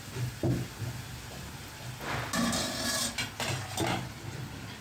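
Metal kitchen utensils clinking and knocking against steel cookware. There are several separate knocks; the loudest comes about two and a half seconds in and rings briefly.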